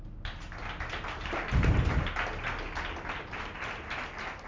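Audience applauding, starting about half a second in after a short pause, with a brief low thud about two seconds in.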